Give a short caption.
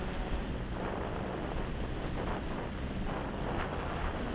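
Model Spitfire heard from its onboard camera: a steady rush of airflow and motor noise in flight.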